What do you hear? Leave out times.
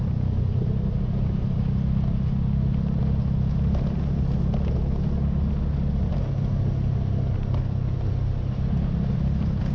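ATV engine running steadily while driving over a gravel road.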